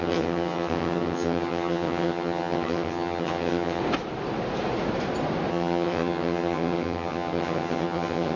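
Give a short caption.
Steady cabin noise of a Boeing 787-8 airliner in flight: a constant rush of engine and airflow noise with a low, even hum, and a few faint clicks.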